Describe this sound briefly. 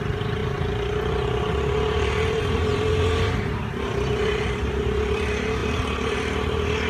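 An engine running steadily.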